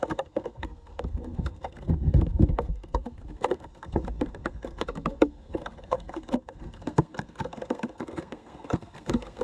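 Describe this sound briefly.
Rain pattering on flood water over a street, a dense, irregular crackle of drops.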